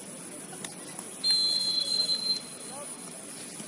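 A referee's whistle blown once in a single steady blast of about a second, over faint distant shouts of players on the pitch.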